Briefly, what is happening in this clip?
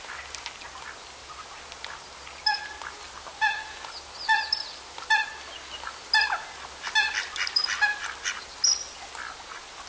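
Great crested grebes calling at the nest.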